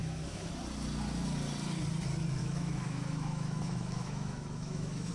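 An engine running with a steady low hum that grows louder about half a second in and eases off toward the end, like a motor vehicle passing.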